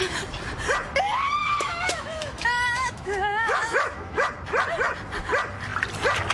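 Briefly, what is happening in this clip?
Dog barking and yapping in a rapid run of short, sharp barks.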